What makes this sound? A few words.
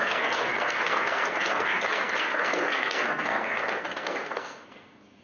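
applause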